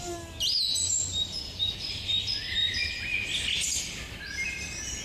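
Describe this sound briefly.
Several songbirds singing at once.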